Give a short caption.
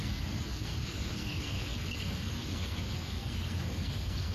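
Outdoor pond-side ambience.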